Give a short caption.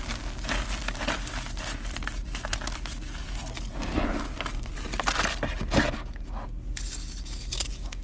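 Blocks of gym chalk crunching and crumbling as fingers squeeze them into powder: a dense run of small crackles.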